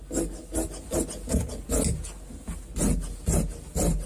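Large tailor's shears cutting through cloth along a chalk line: snip after snip, about two a second, as the blades close on the fabric.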